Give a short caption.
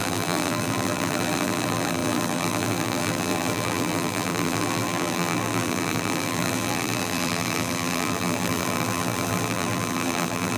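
600-head open-end rotor spinning machine running at full production, a loud steady whir with a few steady whining tones.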